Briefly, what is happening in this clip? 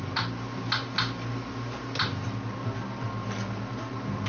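Scattered light plastic clicks and taps from LEGO parts being handled, over a steady low hum.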